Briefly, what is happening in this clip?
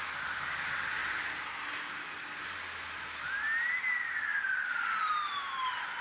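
Steady wind and road rush on a helmet-mounted camera riding a BMW F700GS motorcycle, with the bike's parallel-twin engine running low underneath.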